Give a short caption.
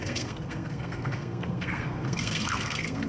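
Pond water splashing and dripping as a hand scoops a large goldfish out of the water, in two bursts.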